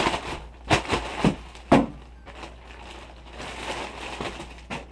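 Plastic courier mailer bag crinkling and rustling as it is handled and pulled at, with sharp crackles about one and two seconds in.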